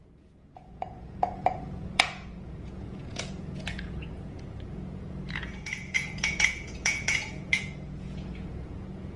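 A metal spoon stirring in a ceramic mug, clinking against its side in a quick run of ringing clinks about five and a half to seven and a half seconds in, after a few sharper knocks near the start. A steady low hum runs underneath.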